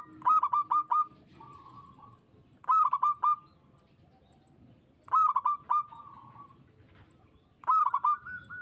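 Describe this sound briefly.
Zebra dove cooing.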